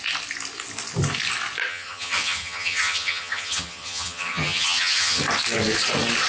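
Raw chicken pieces sizzling in hot ghee in a wok, with sharp clicks and scrapes of a wooden spoon against the pan. The sizzle grows louder and denser about four and a half seconds in as the chicken is stirred through the oil.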